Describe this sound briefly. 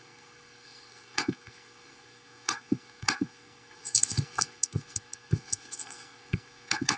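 Clicks of a computer mouse and keyboard.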